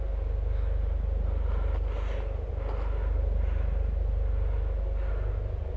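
A loud, steady low rumble with a faint hiss above it.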